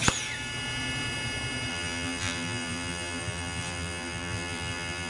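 TIG welding arc on a steel axle truss. It strikes with a sharp crack about a third of half a second in, then holds a steady buzzing hiss with thin high tones over the welding machine's low hum, with one more brief crackle midway.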